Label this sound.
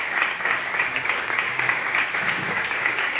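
applause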